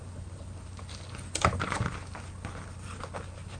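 Handling noise as jewelry and its packaging are picked up and moved: a short burst of rustling and clicks about a second in, and a single click near the end, over a low steady hum.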